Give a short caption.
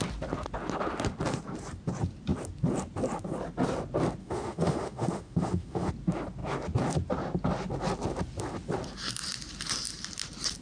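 Close-miked ASMR trigger sounds on a 3Dio binaural microphone: a brush crackling over the microphone's ear.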